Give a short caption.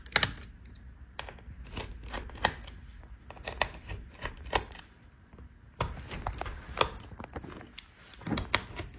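Small screwdriver clicking and scraping in the screw heads of a laptop's heatsink and fan as the screws are undone, in irregular small metallic clicks and taps.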